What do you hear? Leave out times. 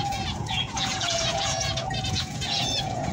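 Zebra finches calling.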